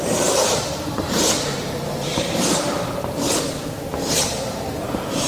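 Chalk scraping across a chalkboard as grid lines are drawn: a series of short rasping strokes, about one a second, with small taps of the chalk between them.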